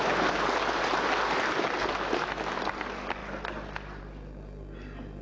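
Large audience applauding in a hall, a dense patter of many hands clapping that dies away about three and a half seconds in.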